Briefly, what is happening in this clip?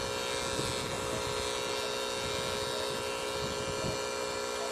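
Cartridge tattoo machine running with a steady buzz as the needle works into skin.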